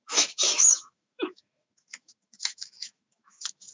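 A woman's breathy laugh, two short bursts of air in the first second, followed by faint light ticks and rustles of thin die-cut paper pieces being handled.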